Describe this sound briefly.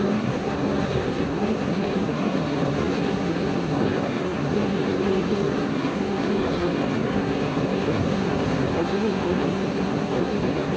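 Boat engine running steadily as the boat travels, with an even, unchanging level throughout.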